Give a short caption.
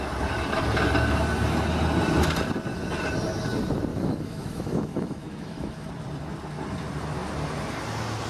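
Blackpool Railcoach 680, a heritage single-deck tram, running past close by.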